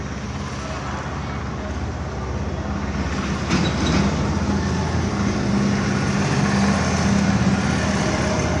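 A vehicle engine running with a steady low hum that grows louder through the middle and eases off near the end, with one brief click about three and a half seconds in.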